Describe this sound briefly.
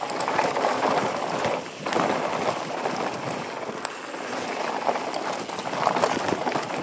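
Downhill mountain bike ridden fast over a rocky dirt and gravel trail, heard from a helmet-mounted GoPro: a continuous rush of tyre noise on loose ground, broken by frequent irregular clicks and knocks as the bike rattles over stones.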